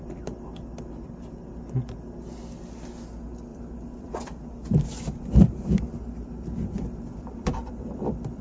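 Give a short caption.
Countertop pieces being handled and screws turned in by hand: irregular light clicks and knocks, a few louder thuds, over a steady low hum.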